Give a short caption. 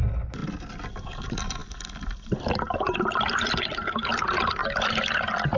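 Water running and splashing.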